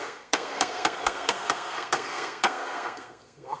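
A hammer tapping the centre pins out of the plastic push-pin clips that hold a 2003 Honda Civic front grille. About ten quick light blows come at about four a second and stop a little before three seconds in.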